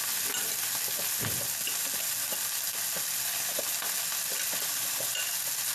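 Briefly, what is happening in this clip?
Green beans and meatballs sizzling steadily in a wok over a gas flame, with scattered small pops and crackles.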